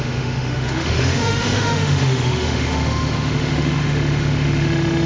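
Jet JWL-1236 variable-speed wood lathe running, a steady motor hum whose pitch rises and falls briefly about one and a half seconds in, then cuts off suddenly near the end.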